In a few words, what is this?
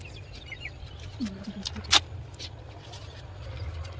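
motor vehicle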